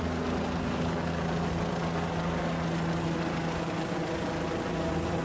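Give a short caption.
Bell 407 helicopter's four-blade rotor and turbine engine running as it climbs away overhead.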